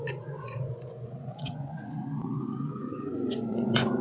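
A person eating, with scattered sharp mouth and chewing clicks over a low steady hum.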